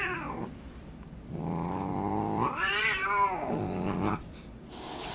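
Siamese cat growling and yowling at a dog: a short yowl at the start, then a longer drawn-out one from about one and a half seconds in that rises and then falls in pitch. It is a defensive warning growl.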